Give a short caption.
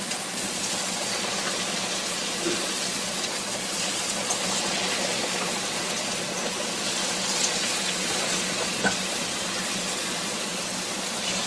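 Urad dal bhallas deep-frying in hot oil in a kadhai.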